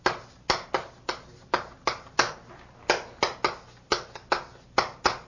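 Chalk writing on a blackboard: an irregular run of short, sharp taps, about two or three a second.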